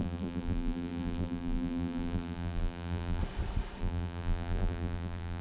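Fishing boat's outboard motor running at speed, with wind buffeting the microphone and water rushing past the hull. A steady engine tone fades out about halfway through while the rumble and buffeting go on.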